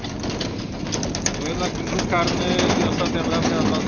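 Steady outdoor background noise with faint, distant voices a little past halfway.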